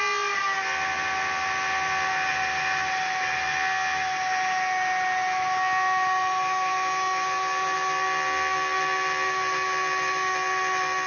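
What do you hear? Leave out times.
Router spindle motor on a homemade CNC machine whining steadily as its bit mills the top of a walnut log, with the hiss of the cut under it. The pitch sits lower for the first part while the bit is under load.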